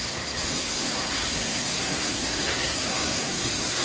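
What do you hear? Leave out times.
1993 HANNA automatic car wash running: water jets spraying hard onto a car while hanging cloth curtain strips brush over it, a steady rush of water and machinery.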